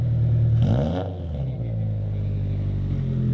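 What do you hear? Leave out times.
Boosted, E85-tuned Subaru BRZ's flat-four idling loudly through a large single-tip exhaust, a steady low drone.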